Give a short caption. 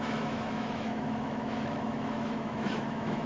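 Steady low mechanical hum.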